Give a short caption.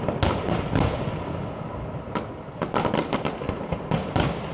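Fireworks display.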